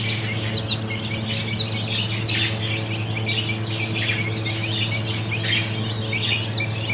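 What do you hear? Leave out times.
A flock of 13-day-old domestic chicks peeping continuously: many short, high, falling chirps overlapping, in quick runs.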